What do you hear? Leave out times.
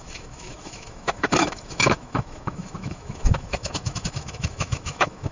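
Kitchen knife slicing zucchini on a wooden cutting board: runs of quick knocks as the blade strikes through to the board.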